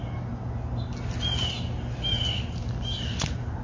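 A few short, high bird chirps, each a brief slightly falling note, over a steady low background hum, with one sharp click about three and a half seconds in.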